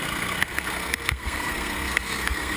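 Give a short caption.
Go-kart engine heard from the kart itself, running hard at racing speed, its revs rising and falling again and again as it brakes and accelerates through the corners. Several short, sharp clicks come through at odd moments.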